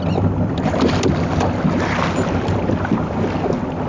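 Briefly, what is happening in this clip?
Motorboat engine running steadily, with wind on the microphone.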